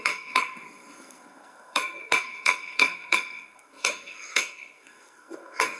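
Hammer tapping on an old cast-iron brake rotor laid across a new one, driving the new rotor down flush with the locking hub. The light taps come in three short runs, about three a second with pauses between, and each tap leaves a brief metallic ring.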